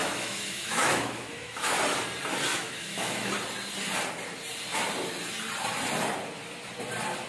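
Mason's trowel scooping and scraping wet concrete into the slab formwork: a rough swishing scrape about once a second, unevenly spaced.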